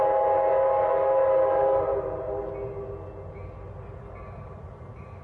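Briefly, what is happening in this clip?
An Amtrak passenger train's multi-chime locomotive horn sounds two long blasts.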